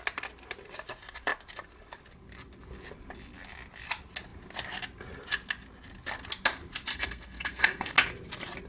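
Clear plastic blister pack crinkling and snapping as it is handled and prised open: irregular sharp crackles and clicks, busiest in the last few seconds.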